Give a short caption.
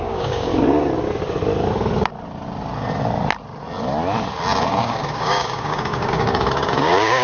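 Several enduro dirt bike engines revving hard in repeated bursts, pitch rising and falling, as they climb over logs under load, with some clattering knocks.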